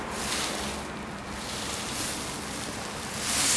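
Rustling of a textile winter motorcycle glove and jacket sleeve as the hand flexes, over a steady hiss. There is a brief swell about half a second in and a louder one near the end as the hand clenches into a fist.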